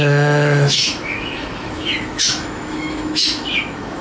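A man's drawn-out hesitation sound, a flat hum held for about a second, followed by two short high bird chirps about a second apart.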